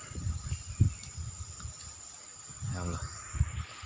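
A steady, high-pitched drone of insects in the surrounding forest, with scattered low thumps on the microphone.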